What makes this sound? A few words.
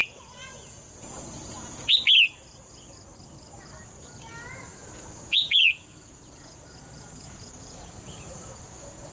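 bulbul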